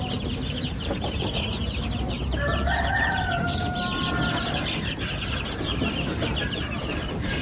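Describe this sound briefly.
A brood of two-week-old KUB chicks peeping, many rapid high-pitched peeps overlapping without a break.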